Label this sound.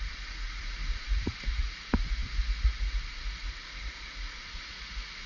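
waterfall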